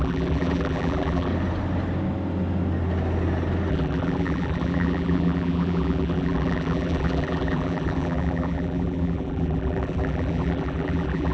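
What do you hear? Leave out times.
Diesel engine of a Takeuchi compact earthmoving machine running steadily at working speed, with a faint high whine that comes and goes.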